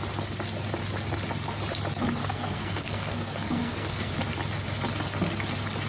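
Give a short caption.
Hot cooking oil bubbling and sizzling steadily around cireng (tapioca dough patties) deep-frying in a wok, with small scattered crackles and pops.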